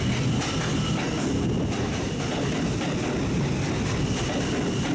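New York City Subway E train pulling into an underground station and passing close by. A steady heavy rumble of the cars runs throughout, with wheels clicking over rail joints and a thin, steady high tone above it.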